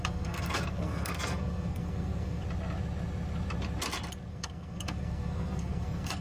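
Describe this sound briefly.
Steel safety chain clinking and rattling as it is hooked around a car's lower control arm (A-arm) at a tow truck's wheel-lift, over the steady low hum of the truck's idling engine.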